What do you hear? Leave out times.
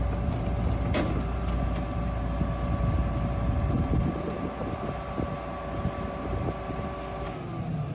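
Mack MR rear-loader garbage truck with a Leach packer body.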